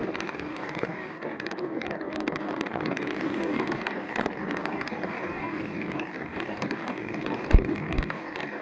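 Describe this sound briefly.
Astrix Stryke full-suspension mountain bike riding down a dirt trail: a continuous rolling rush with frequent sharp knocks and rattles as it goes over bumps.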